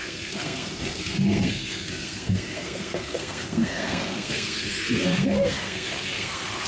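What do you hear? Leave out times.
Water running from a handheld shower spray head onto a dog's wet coat and splashing into the tub, a steady hiss, as the shampoo is rinsed out.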